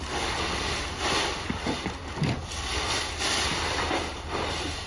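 Outdoor ambience: a steady hiss with a low hum, soft swells of noise, and a few light knocks and clicks in the middle.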